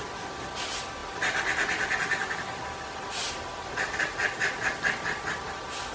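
Fine fountain-pen nib of a Waterman Flash scratching across paper. It makes two fast runs of short back-and-forth hatching strokes, several a second, with a few single longer strokes between them.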